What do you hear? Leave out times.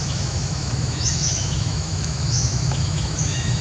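Steady high-pitched insect chorus.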